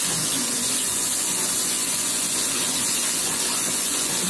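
Kitchen faucet running steadily into a stainless-steel sink as hands are washed under it.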